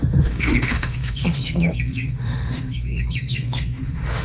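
Young chicks, about five weeks old, peeping: quick clusters of short, high chirps that fall in pitch.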